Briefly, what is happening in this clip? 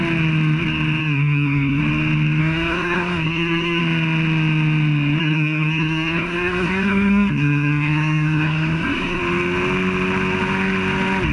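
YCF 125cc four-stroke pit bike engine heard onboard at speed on track, its pitch repeatedly climbing under throttle and dropping away, with sudden steps at the gear changes.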